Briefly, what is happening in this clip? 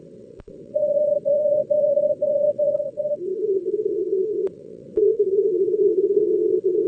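Simulated CW contest audio from SkookumLogger's practice mode: Morse code tones keyed at about 38 words per minute at several pitches between about 400 and 550 Hz, sometimes overlapping, over a narrow band of filtered receiver hiss. Between the exchanges are pauses where only the hiss is heard.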